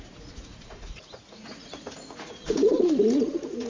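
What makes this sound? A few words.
pigeon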